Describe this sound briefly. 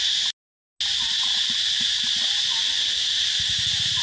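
Steady high-pitched drone of a forest insect chorus.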